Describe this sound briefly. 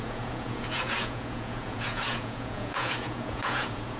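Kitchen knife dicing smoked bacon on a plastic cutting board.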